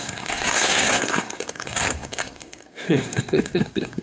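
Thin plastic packaging crinkling and rustling as a small plastic bag is handled and pulled open, loudest in the first second.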